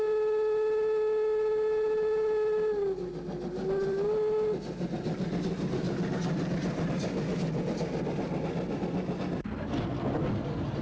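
Steam locomotive whistle: one long steady blast lasting about three seconds, a brief dip, then a short second blast. After that comes the steady running noise of the steam train passing close by.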